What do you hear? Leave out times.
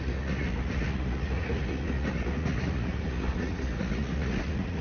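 Freight train of loaded trash-container flatcars rolling past, a steady heavy rumble with wheels clicking over rail joints.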